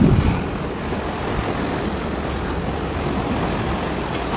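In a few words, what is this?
wind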